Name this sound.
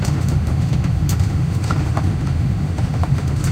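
clicks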